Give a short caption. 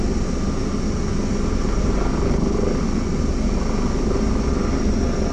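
Steady mechanical drone of a ship's machinery on deck.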